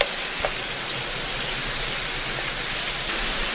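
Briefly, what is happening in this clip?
Water splashing and dripping as a toy pistol is scrubbed and rinsed in a plastic tub: a steady soft hiss like light rain, with scattered drips and small clicks.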